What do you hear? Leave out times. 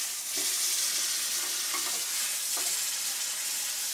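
Red-hot medium carbon steel gear sizzling as it is quenched in water, the water boiling and steaming against the hot metal in a steady hiss with a few short pops. The gear was heated to about 2200 degrees for hardening.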